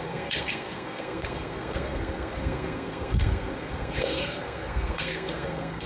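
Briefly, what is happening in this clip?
Cutlery clinking and scraping on a plate in irregular short clicks as a person eats pasta.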